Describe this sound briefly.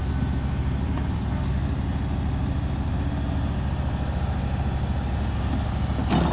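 Case DX40 compact tractor's diesel engine running steadily while it drives a rear rototiller through garden soil.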